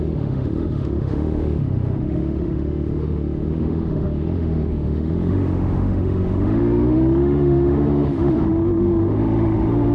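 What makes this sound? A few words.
dirt bike engine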